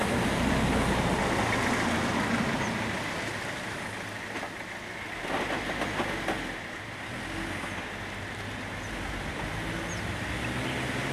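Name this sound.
vehicle engine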